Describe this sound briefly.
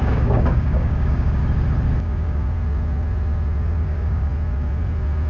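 Wood-Mizer LT15 Wide bandsaw mill's engine running steadily.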